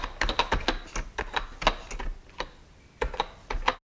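Rapid, irregular typing on keys, several clicks a second, with a brief pause near the end before it cuts off abruptly.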